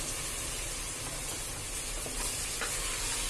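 Sliced tomatoes and onions frying in oil, sizzling steadily while a wooden spatula stirs them through the pan, with a couple of light knocks from the spatula about two and two and a half seconds in.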